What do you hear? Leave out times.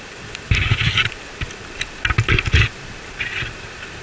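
Rustling and a quick cluster of sharp knocks close to a body-worn action camera during a rope descent: rope and abseil gear rubbing and bumping near the microphone.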